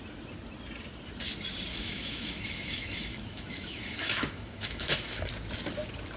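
Fishing reel cranked in a whirring run of about two seconds, then several sharp clicks and taps, the loudest near the end, as a hooked crappie is brought in.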